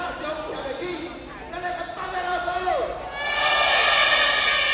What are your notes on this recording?
Protest against U.S. beef, Rode NT4+Zoom H4n